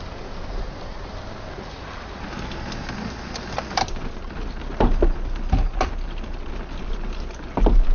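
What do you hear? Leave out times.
Garden hose spray nozzle spraying water onto window glass, a steady hiss of water hitting the pane.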